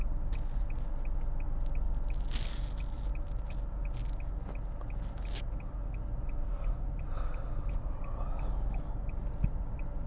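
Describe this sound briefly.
Inside a moving Nissan sedan: a steady low rumble of engine and road.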